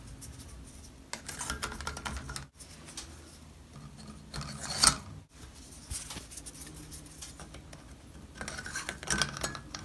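Plastic candle sleeves being pushed onto a chandelier's candle sockets: faint scraping and clicking of plastic on the fittings in three short spells, the loudest about four and a half seconds in.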